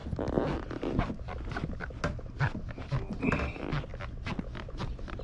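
A wet silicone bike grip being forced and twisted onto a handlebar tube, lubricated with alcohol and hand sanitizer: rubbery squeaks, squelches and handling clicks, with one short high squeak about three seconds in.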